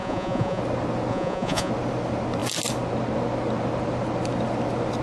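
Hard plastic Bakugan toy (Helix Dragonoid with Battle Gear) snapping open on its gate card: a faint click, then a louder sharp double click about a second later, over a faint steady room hum.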